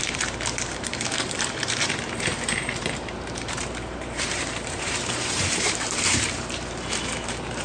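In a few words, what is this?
plastic bag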